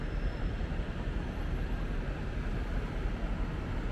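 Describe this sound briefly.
Road traffic running past on a city street.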